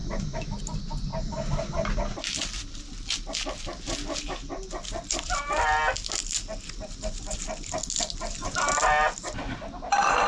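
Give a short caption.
Domestic chickens clucking and calling on and off, with a rooster crowing.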